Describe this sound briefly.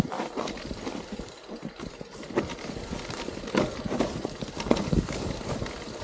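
Mountain bike rolling over a rough, rocky trail: tyres crunching on stones and the bike knocking and rattling at irregular intervals as it hits rocks.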